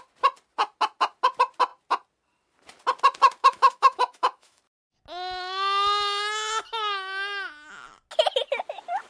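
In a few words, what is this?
chicken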